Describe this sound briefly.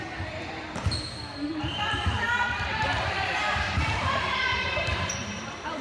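Volleyball rally on an indoor court: repeated sharp smacks of the ball being served, passed and hit, with players calling out and shouting to each other between contacts.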